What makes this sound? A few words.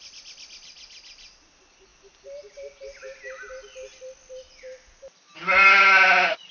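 farm animals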